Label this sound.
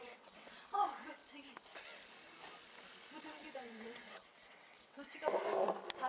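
cricket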